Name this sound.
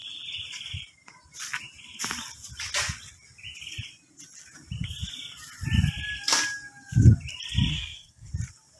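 rooster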